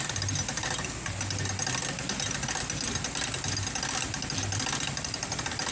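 Hand-cranked souvenir penny-press machine: its crank and gears make rapid, irregular mechanical clicking as the crank is turned to set the design wheel.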